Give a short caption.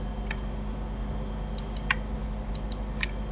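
Scattered, irregular clicks of a computer mouse and keyboard over a steady low hum.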